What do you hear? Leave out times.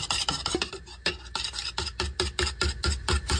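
Kitchen clatter of dishes and cutlery.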